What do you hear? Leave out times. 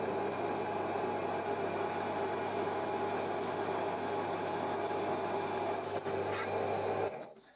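Drill press running, its bit drilling into an aluminium plate: a steady motor hum with the bit's cutting noise.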